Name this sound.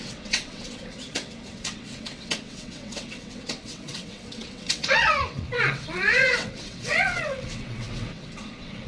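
hands handling parts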